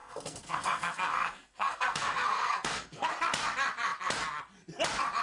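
Repeated hard slaps as a white bird figure is beaten down onto a tabletop with an overhead swinging arm, about one blow a second.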